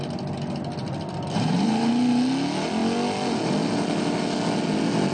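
Drag-racing car doing a burnout: the engine idles with a pulsing beat, then about one and a half seconds in it revs up sharply in a rising pitch, dips briefly, and is held at high revs while the spinning rear tyres hiss and smoke on the track surface.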